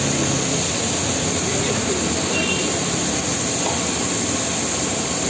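Steady, dense noise of a busy street-food stall, with the voices of people talking in the background.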